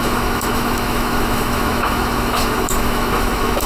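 About five light, irregularly spaced computer mouse clicks while a window is being resized on screen, over a low steady room hum.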